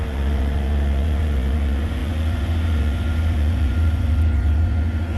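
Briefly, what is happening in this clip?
TransPennine Express Class 185 diesel multiple units running along the platform, their diesel engines giving a steady drone and rumble.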